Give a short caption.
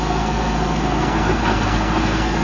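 JCB 3DX backhoe loader's diesel engine running steadily as the backhoe bucket digs into broken rock.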